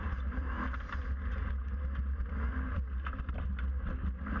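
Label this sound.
race car engine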